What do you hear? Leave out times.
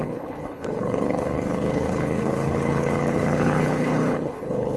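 Exhaust note of the 2024 Ford Mustang GT's 5.0-litre Coyote V8 pulling hard, in about ten rising runs that each break off abruptly.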